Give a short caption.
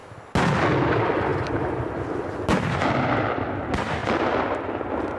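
Three 3-inch firework shells fused together and set off on the ground.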